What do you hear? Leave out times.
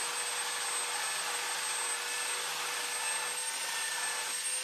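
Craftsman 3x21-inch electric belt sander running steadily as its belt sands across wooden bench slats, with a high motor whine.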